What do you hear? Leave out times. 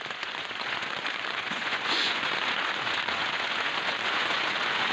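Steady heavy rain falling, with scattered sharp ticks of drops striking nearby surfaces.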